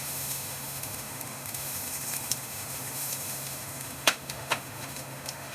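Whole cumin seeds and cinnamon sizzling steadily in hot mustard oil in a frying pan, with two sharp clicks about two-thirds of the way through.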